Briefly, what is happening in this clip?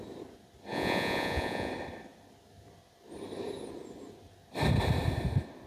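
A person breathing slowly and deeply, in and out, close to the microphone.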